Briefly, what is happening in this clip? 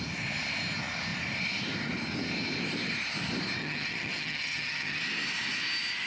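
Twin rear-mounted turbofan engines of a Cessna Citation business jet running at taxi power with a steady high whine over a low rumble.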